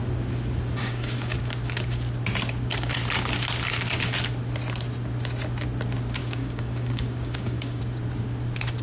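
A quick, faint run of light clicks and taps, densest for a few seconds after about half a second in, then a few scattered clicks, over a steady low electrical hum.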